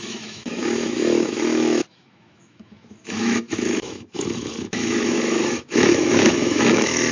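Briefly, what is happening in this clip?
Cordless drill driving a spade bit into a wooden board, boring a hole and chewing out wood chips.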